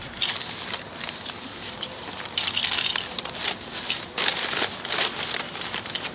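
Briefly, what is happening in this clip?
Newspapers rustling and crinkling as they are gathered up and clutched.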